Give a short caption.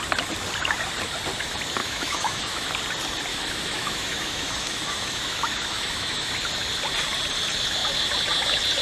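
Shallow stream trickling steadily.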